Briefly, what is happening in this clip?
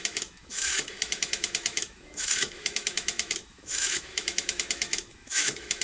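Western Electric No. 4 rotary dial on a 202 desk telephone dialing a number.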